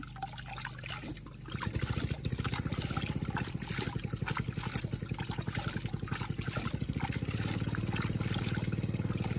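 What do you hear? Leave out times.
Water sloshing and trickling as sand is swirled in a gold pan.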